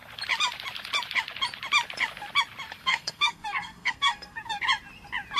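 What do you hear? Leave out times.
Eurasian coots calling.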